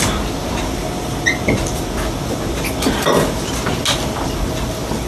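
Dry-erase markers clicking and tapping against a whiteboard over quiet room tone: a few short sharp clicks, the loudest about three seconds in, and a brief high squeak about a second in.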